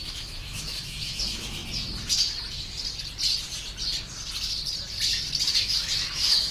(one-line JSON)
{"title": "Odervorland Groß Neuendorf-Lebus, Deutschland - colony of housemartins", "date": "2015-05-31 19:10:00", "description": "Groß-Neuendorf, river Oder, former harbour building, a colony of housemartins (in german: Mehlschwalben)\n(Sony PCM D50, DPA4060)", "latitude": "52.70", "longitude": "14.41", "altitude": "9", "timezone": "Europe/Berlin"}